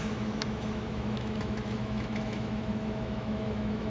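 A steady low machine hum with a few faint ticks.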